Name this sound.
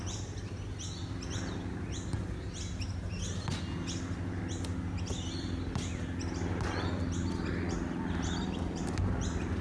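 basketball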